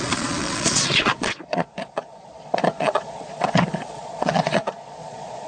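Dry crackling and scraping in several short clusters, from a baby macaque's hand working at tree bark.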